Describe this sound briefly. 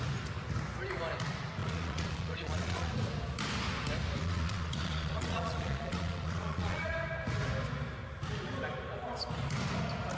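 Indoor volleyball rally in a large, echoing gym: sharp thuds of the ball being struck and hitting the hardwood floor, mixed with players' voices calling out.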